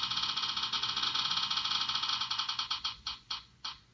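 Virtual prize-wheel app ticking through a phone's speaker: a fast run of clicks that slows and spaces out over the last second as the spinning wheel comes to rest.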